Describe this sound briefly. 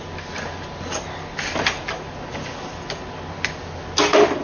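Knocks and bumps of hands working at a wall fitting behind a wooden tabletop.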